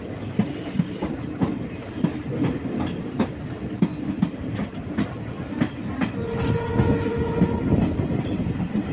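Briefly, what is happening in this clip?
Passenger train running along the track, its wheels clattering over the rail joints with repeated clicks.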